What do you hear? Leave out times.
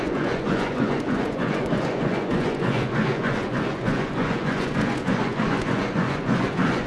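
Steam-hauled train running, a steady rumble of rail and machinery noise with many small clicks throughout.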